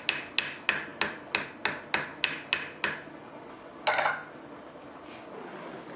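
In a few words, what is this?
hammer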